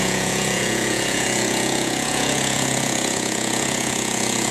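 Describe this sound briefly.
Motorcycle engine running steadily, belt-driving a piston air compressor that pumps air into its tank.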